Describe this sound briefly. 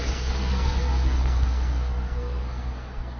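A small paratransit shuttle bus passes close by.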